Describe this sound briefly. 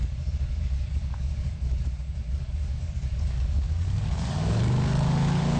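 Off-road rig's engine running at low revs as it climbs.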